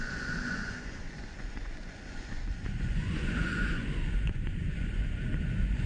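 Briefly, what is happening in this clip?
Wind buffeting the microphone of a skier's body-worn camera.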